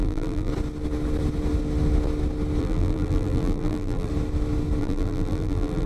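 Lance PCH 125 scooter engine running steadily at cruising speed, a constant drone, with wind rumbling on the microphone.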